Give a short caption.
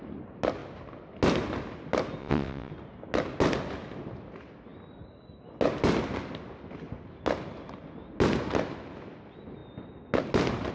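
Fireworks going off: a long run of sharp bangs from shells bursting.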